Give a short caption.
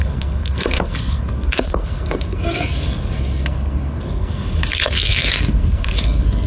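Large knife chopping on a wooden cutting board: a run of sharp chops through king oyster mushroom pieces.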